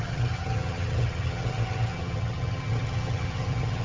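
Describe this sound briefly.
Excavator's diesel engine running loudly at a steady speed.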